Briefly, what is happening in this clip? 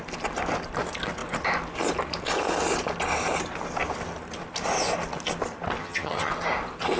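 Close-miked biting and chewing of sweet-and-spicy sauced pork intestine, an irregular run of wet mouth sounds and bites.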